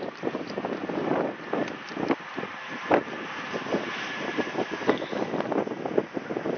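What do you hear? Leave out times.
Gusty wind buffeting the microphone, with highway traffic passing. The wind is the storm's inflow blowing toward the wall cloud.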